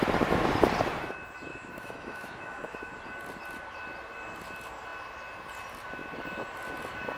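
Wind buffeting the microphone for about a second, then an abrupt drop to a quiet stretch with two steady high-pitched tones over a faint rumble. An approaching train grows slowly louder toward the end.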